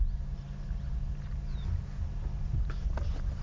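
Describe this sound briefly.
Steady low rumble of bush ambience, with a few faint distant bird calls.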